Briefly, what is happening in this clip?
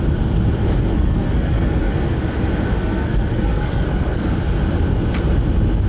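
Steady low rumble of a bullet train running at speed, heard from inside the passenger cabin, with a few faint ticks.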